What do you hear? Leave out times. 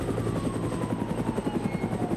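Helicopter overhead.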